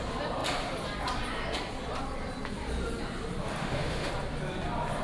Taoyuan City Government, Taiwan - Walking in the city hall
Walking in the city hall, Take the elevator